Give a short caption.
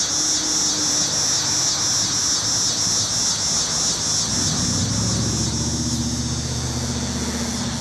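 Annual cicadas (Neotibicen) singing in the tree canopy: a loud, high, pulsing buzz that holds steady throughout.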